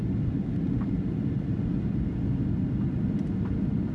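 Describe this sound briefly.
Steady cabin noise of a Boeing 737-700 descending toward landing, heard from a rear window seat. The CFM56-7B engines and the airflow make a deep, even rumble.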